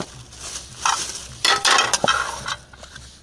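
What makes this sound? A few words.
crunching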